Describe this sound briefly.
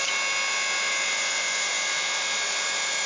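Electric hydraulic log splitter running under load.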